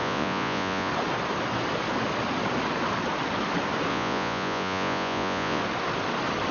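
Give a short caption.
Fast mountain river rushing steadily over rocky rapids.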